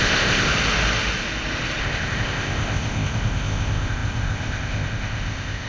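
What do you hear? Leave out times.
Motorcycle engine running while riding, with wind rushing over the microphone.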